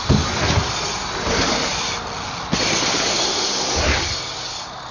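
Bike rolling on a dirt run-in: a steady hiss of tyres on dirt that begins about one and a half seconds in, with dull thumps near the start and again about four seconds in.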